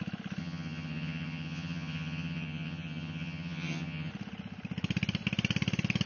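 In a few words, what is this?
diesel engine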